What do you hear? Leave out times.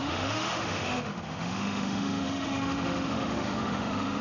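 Mud truck engines revving hard, rising and falling in pitch as the trucks run through a mud bog.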